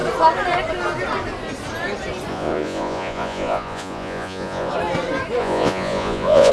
Lubiatowo, restaurants near beach entrance - fish restaurants
visiting the decks of three fish restaurants in Lubiatowo. lots of people having their meals, ordering, pondering what to eat.
Poland, 16 August 2015, 16:39